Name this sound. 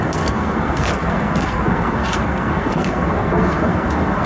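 vehicle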